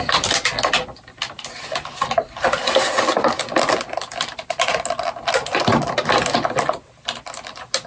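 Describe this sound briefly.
A cardboard box being handled and picked at by hand: irregular clicks, taps and rustling of cardboard and packaging tape.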